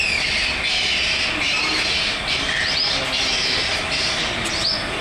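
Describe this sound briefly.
Birds calling: a steady chorus of chirps.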